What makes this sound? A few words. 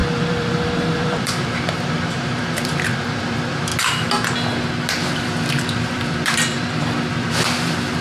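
egg cracking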